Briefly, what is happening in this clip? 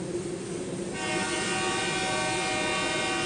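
A freight train's diesel locomotive air horn sounds a series of blasts over the steady drone of the engine as the train passes.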